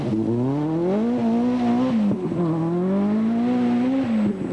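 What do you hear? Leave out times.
Ford RS200 Group B rally car's turbocharged four-cylinder engine running hard.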